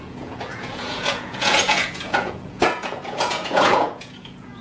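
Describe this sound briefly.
Plates and bowls clattering and clinking as they are stacked and set down on a wooden shelf, in a run of sharp knocks with a few louder clashes.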